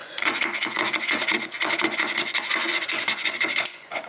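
Rapid back-and-forth scraping of burnt heatsink compound off the main chip of a Netgear GS108 gigabit switch, stopping about four seconds in.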